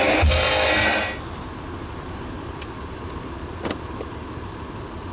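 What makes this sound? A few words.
crowd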